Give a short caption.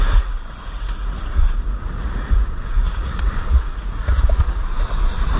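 Wind buffeting an action camera's microphone at water level, over the sloshing and fizzing of broken surf around a paddleboard.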